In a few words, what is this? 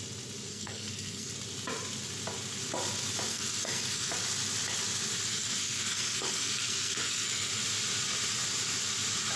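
frying food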